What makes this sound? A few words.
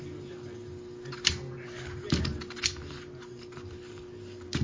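handling objects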